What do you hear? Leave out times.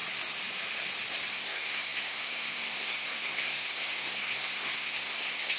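Steady rush of water falling at a waterfall, an even hiss that holds without a break.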